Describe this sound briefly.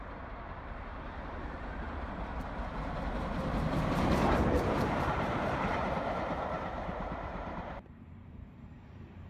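Two trains passing at speed, in two separate takes. Each builds to a loud rush of wheels on rails as it goes by, the first with rapid clicks at its loudest.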